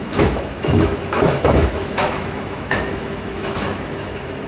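Unboxing noises: a run of knocks, bumps and rustles in the first three seconds as the packaging and contents of a camcorder box are handled, then quieter handling, over a faint steady hum.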